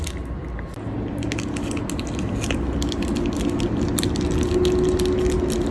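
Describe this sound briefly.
Close-up eating sounds.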